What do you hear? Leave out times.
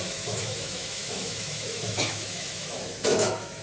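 Kitchen sounds.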